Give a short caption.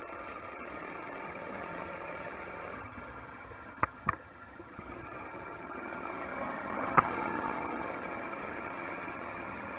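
Tao 250 quad's engine running steadily as it rides along.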